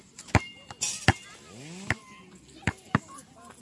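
Basketball bouncing on an outdoor asphalt court, about seven sharp, unevenly spaced thuds as it is dribbled and handled.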